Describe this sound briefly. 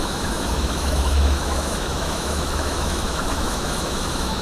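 Insects chirping steadily.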